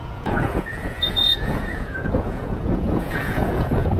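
Riding noise from a motorised two-wheeler on the move: engine, tyres and wind on the microphone as a steady rush, with a short high double beep a little over a second in.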